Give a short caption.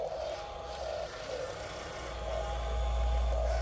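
Small electric gear motors of radio-controlled toy construction models, a Huina excavator and a bulldozer, whirring as the models move. The whine rises and falls in short spells as the motors start and stop.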